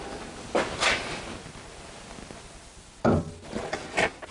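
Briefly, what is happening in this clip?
Scattered knocks and clicks of steel stock being handled and set up.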